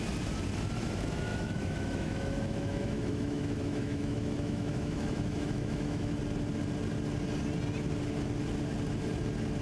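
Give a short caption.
Boeing 757-200 jet engine noise heard inside the cabin beside the wing while taxiing.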